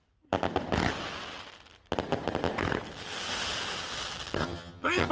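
Fireworks fountain hissing and crackling as it throws up sparks, starting abruptly twice, with a voice shouting near the end.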